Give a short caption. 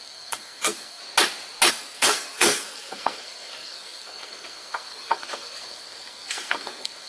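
A hand tool striking wood in sharp blows that come in bursts.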